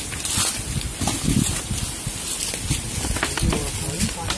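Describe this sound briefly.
People talking faintly, with scattered sharp clicks and crackles from a plastic bottle being handled on dry leaf litter.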